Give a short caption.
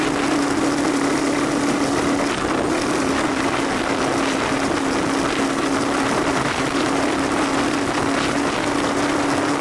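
Honda ATC185S three-wheeler's single-cylinder four-stroke engine running at a steady, even pitch while it is ridden along a dirt trail.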